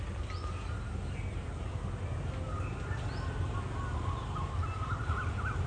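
Birds chirping in short upward-sweeping notes, with a warbling trill in the last couple of seconds, over the steady low rumble of a slowly approaching diesel locomotive that grows slightly louder toward the end.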